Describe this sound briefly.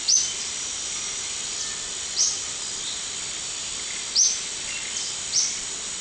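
Outdoor natural ambience: a steady high-pitched insect drone.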